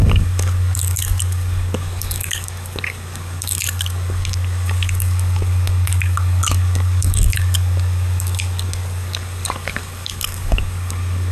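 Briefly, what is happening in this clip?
Close-miked mouth sounds: wet clicks and smacks of lips and tongue, scattered irregularly, over a low steady hum.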